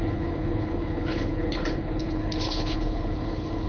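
Steady drone of an EMD GP38-2 locomotive's idling 16-cylinder two-stroke diesel engine heard inside the locomotive, with a low rumble and a steady hum. A few short clicks and rattles come in the middle.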